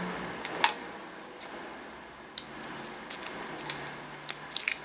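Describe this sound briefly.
Lychee rinds being cracked and peeled by hand: scattered crisp crackles and clicks as the bumpy shell breaks and tears away from the fruit.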